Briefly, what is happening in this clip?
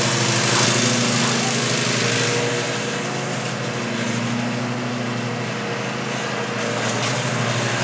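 Ariens Ikon XD 52-inch zero-turn riding mower running steadily while mowing, its engine growing louder and quieter as the mower passes back and forth.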